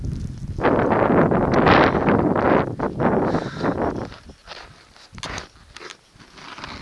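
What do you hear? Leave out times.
Skiing in deep snow.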